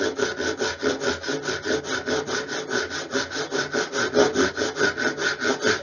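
Brass-backed dovetail saw cutting the tails of a dovetail joint in a wooden board, with quick, even back-and-forth strokes at several a second. The sawing stops suddenly about five and a half seconds in.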